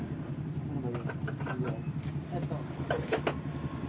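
Light clicks and knocks of things being handled close to the microphone, in two short clusters about a second in and past three seconds, over a steady low hum.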